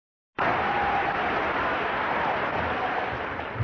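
Large audience applauding, starting abruptly about half a second in and easing slightly.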